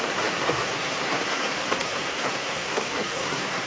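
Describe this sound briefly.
Heavy rain pouring steadily, blended with the splash of thin runoff waterfalls down a rock face.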